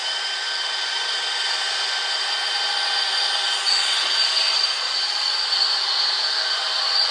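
Cordless DeWalt drill running steadily under load, its bit cutting into the steel frame rail of a 1972 Chevrolet C10 to bore a bolt hole. A high squeal over the grinding strengthens about halfway through and again near the end.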